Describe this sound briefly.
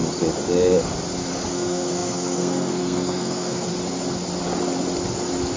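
Steady outdoor ambience: a high insect-like drone over a low steady hum.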